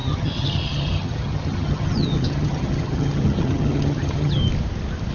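Steady rain with a low thunder rumble rolling in slow swells, and a bird's short, high chirps falling in pitch about every two seconds.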